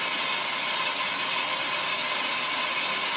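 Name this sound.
brake lathe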